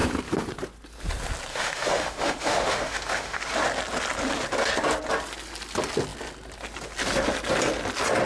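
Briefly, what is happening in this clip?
Flexible aluminium-foil furnace ducts crinkling as they are twisted and pulled off the furnace's duct collars, with occasional sharp knocks from the handling.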